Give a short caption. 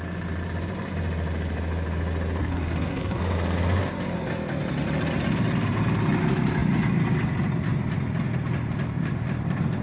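1968 IZH Planeta motorcycle's 350cc two-stroke engine running as the sidecar rig is ridden around, revving as it pulls away.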